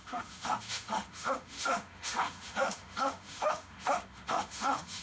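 A man's short, sharp exhales with each punch while shadowboxing, a steady rhythm of about two and a half a second.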